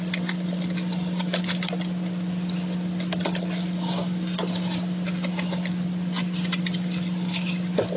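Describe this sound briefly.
A kitchen knife and fingers scraping and knocking the seeds out of peeled eggplant pieces: scattered sharp clicks and short scraping rustles.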